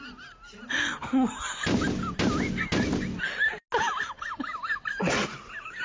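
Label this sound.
laughter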